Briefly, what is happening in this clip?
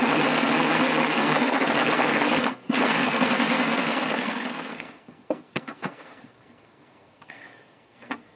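Drill turning a 1½-inch hole bit, boring the entrance hole through the birdhouse's wooden side.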